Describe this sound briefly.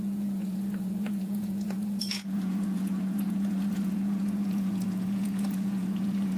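Spring rolls deep-frying in hot oil in a wok, a fine crackling sizzle, with occasional clinks of metal tongs against the wok. A steady low hum runs underneath throughout and is the loudest thing.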